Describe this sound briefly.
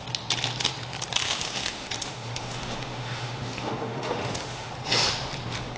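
Food-preparation handling noises.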